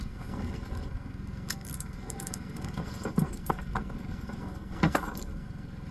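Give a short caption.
Noise aboard a small fishing boat at sea.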